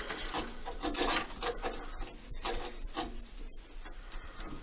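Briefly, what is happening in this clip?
Handling sounds of a hose being worked onto its fitting inside an open tankless water heater: irregular small clicks, taps and rustles of plastic parts and wiring, over a steady low hum.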